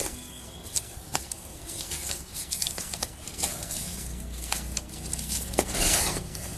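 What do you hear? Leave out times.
Fingers crumbling and crushing dry, dusty gray cardboard.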